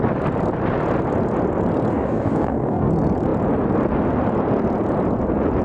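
North American P-51 Mustang's V-12 engine running steadily at taxi power as the fighter rolls along the runway.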